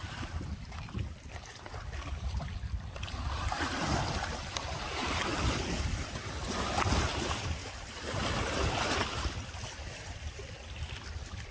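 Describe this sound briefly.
Wind buffeting the microphone.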